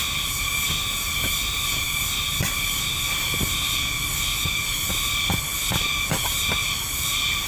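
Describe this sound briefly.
A short-handled hand hoe chopping into the soil in irregular single strikes.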